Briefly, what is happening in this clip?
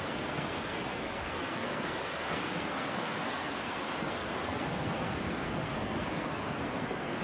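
Ocean surf breaking and washing up a shallow beach: a steady rushing noise that swells a little at times.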